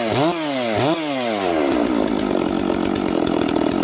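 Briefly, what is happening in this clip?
Farmertec Holzfforma G660 two-stroke chainsaw, just cold-started at 6°F on factory carb settings, revved in several quick throttle blips that rise and fall in pitch.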